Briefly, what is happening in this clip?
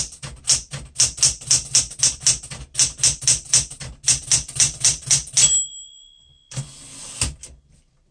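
Fast typing on a Smith-Corona Galaxie Deluxe manual portable typewriter, set to high touch pressure.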